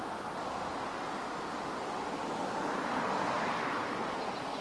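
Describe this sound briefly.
Turbofan engines of an Embraer regional jet moving along the runway, heard from a distance as a steady rushing roar.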